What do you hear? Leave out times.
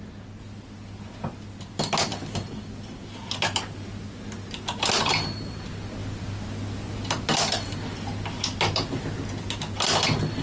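Sharp metallic clicks of a hand tool and latch needles on a Brother 950i knitting machine's needle bed as stitches are cast off by hand behind the gate pegs.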